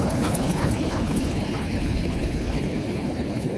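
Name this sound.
ocean surf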